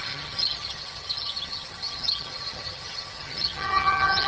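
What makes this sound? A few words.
train horn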